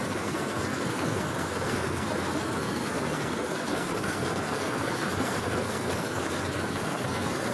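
Steady rushing of a raging floodwater torrent mixed with the engine of a compact wheel loader running as it drives through the water.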